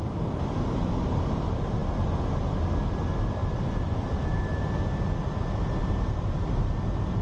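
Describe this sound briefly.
Steady rushing noise of airflow and engines inside an Airbus A320 flight deck on final approach.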